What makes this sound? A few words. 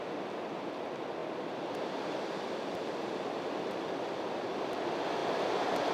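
rushing noise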